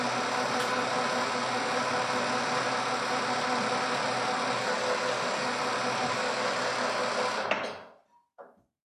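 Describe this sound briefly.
Electric pipe threading machine running.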